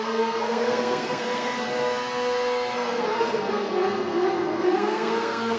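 Suzuki sportbike engine held at high revs during a rear-tyre burnout. Its pitch sags and climbs again twice as the throttle is worked.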